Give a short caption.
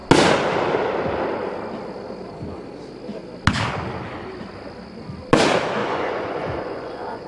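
Dominator aerial fireworks firing shot after shot: a sharp launch bang.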